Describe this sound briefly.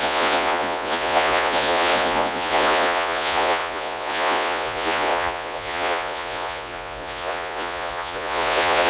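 Small waves washing at the shore, with wind.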